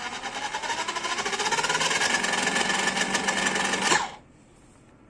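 A toy RC car's original drive motor spins the wheels freely in the air in reverse. Its whine rises steadily in pitch as it speeds up over a fast buzz, then cuts off suddenly about three and a half seconds in when the trigger is released.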